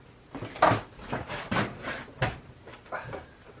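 A run of clunks and knocks as the door of an old electric dryer, converted into a fur drum, is opened and handled after the drum has stopped. The loudest knock comes about a second in, and fainter ones follow near the end.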